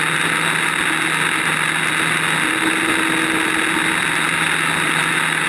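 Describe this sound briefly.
DJI Flame Wheel quadcopter's motors and propellers humming steadily, heard through the GoPro mounted on the craft, over a constant hiss of rushing air. The hum's pitch drifts up and down a little as the throttle changes.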